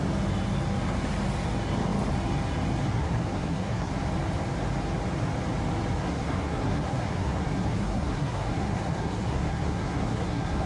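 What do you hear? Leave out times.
Cabin noise of a Queensland Rail New Generation Rollingstock electric multiple-unit train running along the track: a steady low rumble with a faint steady whine above it.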